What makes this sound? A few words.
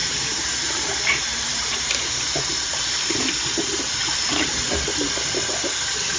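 water tap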